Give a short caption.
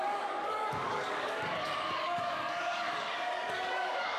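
Indistinct spectators talking and calling out in a gymnasium, with a basketball bouncing on the hardwood court now and then.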